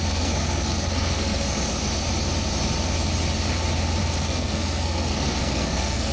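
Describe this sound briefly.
A heavy pump engine drones steadily, with a constant tone, under the hiss of high-pressure water jets blasting into wet sand to loosen it for pumping.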